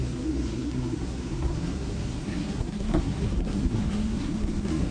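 The engines of an Ocean Yachts 48 running steadily with the boat underway: a continuous low hum with wind buffeting the microphone. A few short clicks sound over it.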